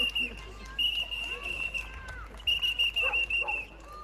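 A high, steady whistle tone sounds three times, each lasting about half a second to a second and wavering at its end, over chatter from a crowd of children.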